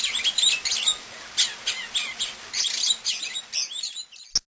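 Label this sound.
birds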